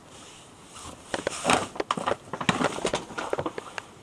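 Hands working over a clothed body during a massage: rustling cloth and a run of irregular sharp clicks and taps, starting about a second in.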